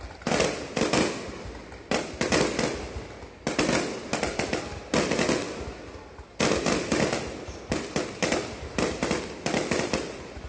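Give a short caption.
Aerial firework shells bursting overhead in a rapid, continuous barrage of bangs.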